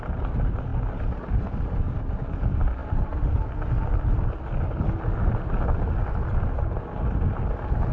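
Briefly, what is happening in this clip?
Wind buffeting the microphone of a camera on a moving bicycle: a continuous, gusting low rumble.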